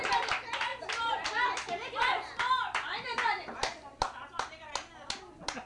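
Hands clapping in a steady rhythm, about three to four claps a second, with several voices over the first half. The clapping stops shortly before the end.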